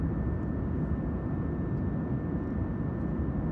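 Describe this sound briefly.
Steady in-flight cabin noise of an Airbus A320-232, a low rumble of airflow and its IAE V2500 engines.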